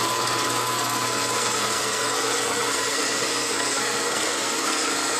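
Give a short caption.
Milling machine running, its cutter machining an aluminium plate.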